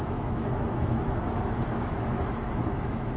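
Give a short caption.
Steady road and engine noise inside a car's cabin at highway speed, with a low hum and no distinct events.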